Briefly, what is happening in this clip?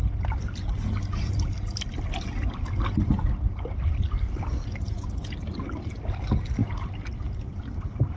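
Water trickling and dripping around a paddled canoe, over a steady low rumble of wind on the microphone.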